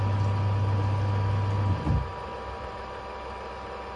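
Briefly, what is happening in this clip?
Bosch Series 6 i-DOS washing machine running with its drum turning.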